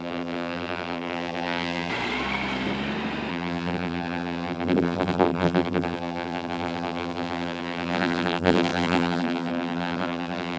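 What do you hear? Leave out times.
Honda GL1500 Gold Wing's flat-six engine running at low revs at walking pace, its pitch rising and falling gently with small throttle changes.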